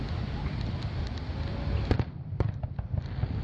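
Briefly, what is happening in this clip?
Aerial fireworks display: shells bursting with repeated bangs and crackle.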